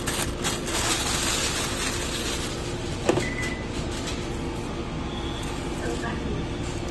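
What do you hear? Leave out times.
Busy fast-food kitchen: a steady hum of ventilation and equipment.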